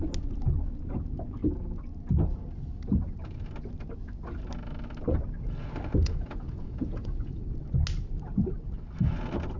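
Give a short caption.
Water lapping and knocking against the hull of a small wooden boat.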